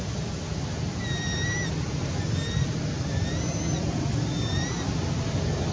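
Infant macaque giving four short, high-pitched cries, the first and longest about a second in, over a steady low rumble.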